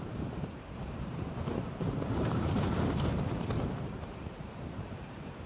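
Strong gusty wind rushing through bare trees and buffeting the microphone with a low rumble. A stronger gust builds about one and a half seconds in and eases off again about three and a half seconds in.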